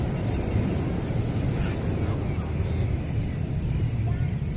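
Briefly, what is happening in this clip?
Sea surf breaking and washing up the beach, a steady rushing noise, with low wind rumble on the microphone.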